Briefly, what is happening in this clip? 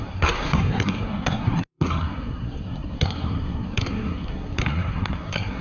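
A basketball dribbled on a hardwood gym floor.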